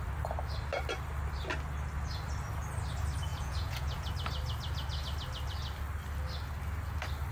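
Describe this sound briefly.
Outdoor ambience.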